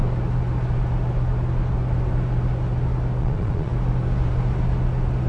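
Chevrolet Camaro's 6.2-litre V8 engine running at steady cruising revs, a constant low drone that neither rises nor falls, under an even rush of road and wind noise.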